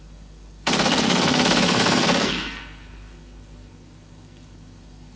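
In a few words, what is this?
machine gun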